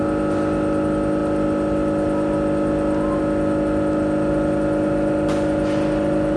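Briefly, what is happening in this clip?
Electric hoist motor on an overhead gantry running steadily at a constant pitch as it lifts a boat hull.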